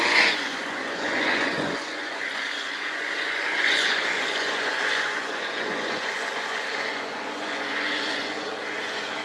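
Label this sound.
bulldozer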